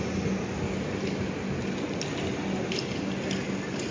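Passenger train of LHB coaches rolling slowly past on the adjacent track, a steady rumble with a constant low hum and a few light, sharp clicks.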